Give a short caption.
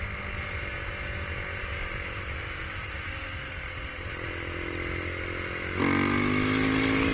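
Onboard sound of a KTM 690 SMC's single-cylinder engine while riding, under steady wind noise on the microphone.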